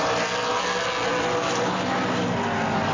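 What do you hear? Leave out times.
Several Late Model stock cars racing on a short oval, their V8 engines running hard together. Their pitch rises and falls as they lap through the turns.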